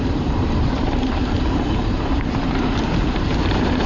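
Mountain bike riding down a dirt singletrack: a steady rush of wind on the microphone over the rumble of tyres on the trail, with a faint click or two from the bike about two and a half seconds in.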